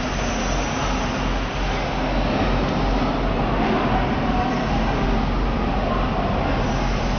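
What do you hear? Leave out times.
Water from a rubber hose splashing onto a large tuna and the wet concrete floor, over a steady low background rumble.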